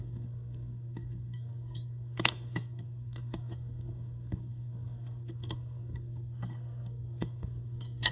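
Screwdriver turning a screw out of a water pump's motor housing: scattered small clicks and metallic clinks, the sharpest about two and a half seconds in and again near the end, over a steady low hum.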